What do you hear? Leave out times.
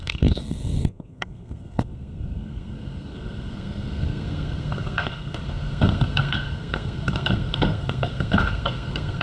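Paintball marker firing rapid strings of shots, several volleys of quick pops separated by short pauses.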